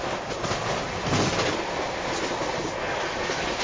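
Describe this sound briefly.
Passenger train running at speed, heard from an open coach door.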